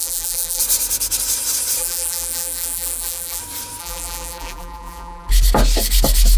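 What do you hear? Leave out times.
Hand-sanding a bare wooden rifle stock with sandpaper.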